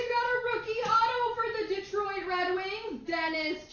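A high voice singing out a few long held notes without words, loud, stepping down in pitch toward the end, as a cheer over a rookie autograph card pull.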